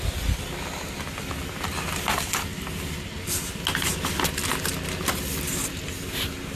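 Plastic retail packaging of a bike stem being handled: crinkling with scattered sharp taps and clicks, over a low steady hum.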